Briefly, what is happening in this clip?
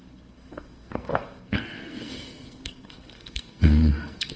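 A person sipping wine from a glass.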